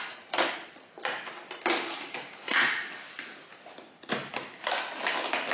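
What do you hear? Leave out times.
Cardboard advent calendar door being pried and torn open and a small product pulled out of its packaging.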